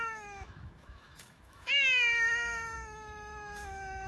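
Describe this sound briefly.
Cat meowing: two long, drawn-out meows, each starting slightly higher and sliding slowly down in pitch.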